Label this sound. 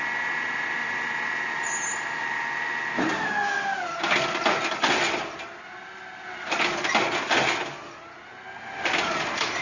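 garbage truck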